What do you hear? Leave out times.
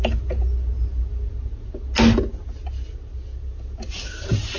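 Allen key clicking in the set screws of a sewing machine's lower shaft gear collar as they are loosened.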